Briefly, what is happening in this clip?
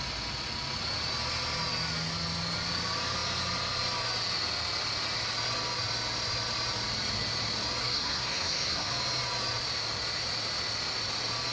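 Chevrolet Astra 1.8-litre eight-valve four-cylinder petrol engine idling steadily, recorded close at the open engine bay.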